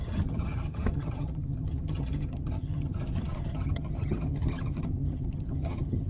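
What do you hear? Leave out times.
Inside a vehicle rolling slowly along a gravel lane.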